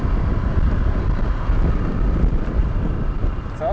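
Motor scooter ride through city traffic: a steady, heavy low rumble of wind and engine on the microphone, with road traffic around.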